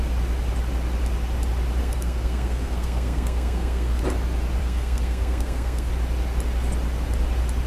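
Computer mouse clicking, scattered, faint ticks, over a steady low electrical hum and hiss.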